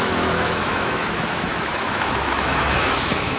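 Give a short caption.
Street traffic.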